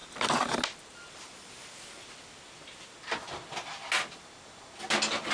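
Three short bursts of rustling and scraping from objects being handled on a workbench: one about half a second in, one a little past the middle, and the longest and loudest near the end.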